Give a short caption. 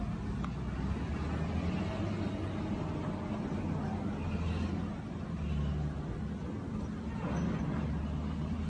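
Outdoor rumble on a handheld phone recording, a steady low noise that buffets the microphone, with faint voices now and then.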